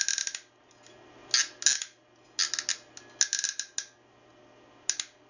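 Built-in cable stripper of a Platinum Tools crimp tool scraping around the jacket of a CAT6 cable as the tool is worked around it. About five short, scratchy strokes as the blade cuts the jacket for stripping.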